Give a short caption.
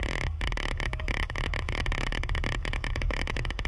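Oval-track race car's engine running hard, heard from inside the car, with a steady rumble that keeps breaking up in rapid dropouts.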